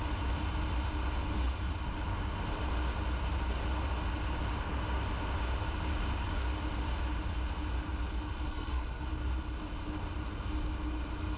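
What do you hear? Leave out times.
Motorcycle engine running steadily while riding, with road noise.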